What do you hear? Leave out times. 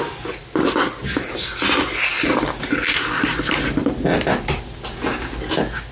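Foam packing peanuts and cardboard handled in a mailer box: irregular rustling with many light clicks and knocks as the peanuts are pushed aside and the boxed knife is lifted out.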